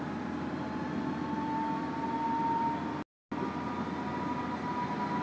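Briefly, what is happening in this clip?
Electric low-floor tram approaching and passing close by: a steady whine that rises slightly in pitch over the rumble of wheels on rail, growing louder as it nears.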